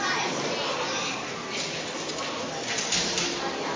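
Many voices of a crowd talking and calling out at once, echoing in a large hall, with a few sharp knocks about three seconds in.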